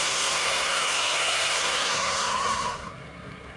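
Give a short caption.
Chainsaw running at full throttle with a steady, slightly wavering whine as it rips lengthwise through a log in a chainsaw mill.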